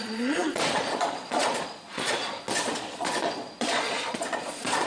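Boxing gloves hitting a hanging Fighter heavy punching bag: sharp slaps and thuds in irregular combinations, about ten punches.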